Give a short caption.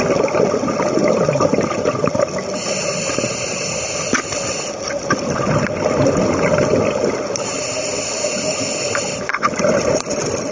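Scuba diver breathing through a regulator underwater.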